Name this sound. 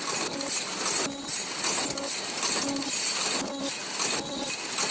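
paper cup machine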